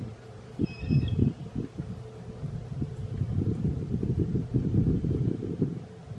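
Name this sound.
bird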